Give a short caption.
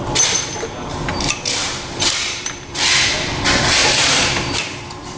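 MT-50 semi-automatic round-bottle labeling machine in use: clicks and knocks as vials are set into the machine and its roller is worked, over a faint steady hum.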